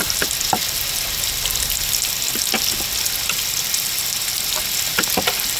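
Fillet knife slicing through a blackfin tuna fillet on a plastic fish-cleaning table, cutting out the bloodline. It makes about a dozen short, irregular clicks and taps as the blade cuts and meets the board.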